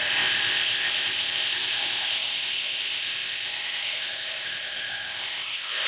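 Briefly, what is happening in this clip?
Angle grinder with a thin cut-off disc slicing through a metal exhaust pipe: a steady hiss of the disc biting the pipe.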